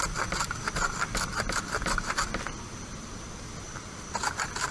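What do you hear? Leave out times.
Hand-held cone tube reamer twisted on the cut end of a copper tube.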